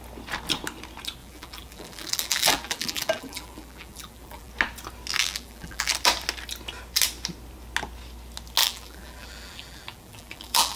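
Snow crab shells being cracked and snapped open by hand, a series of sharp cracks at uneven intervals, with close-miked chewing and crunching of crab meat between them.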